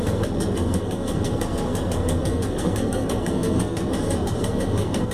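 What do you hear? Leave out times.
Steady running noise inside the cab of an electric locomotive under way: a low rumble of motors and wheels on the rails, with no break or change.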